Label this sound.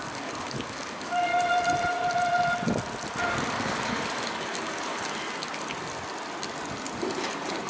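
vehicle horn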